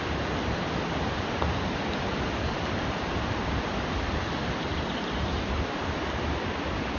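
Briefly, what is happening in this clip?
Steady, even rushing of a forest river and its waterfalls.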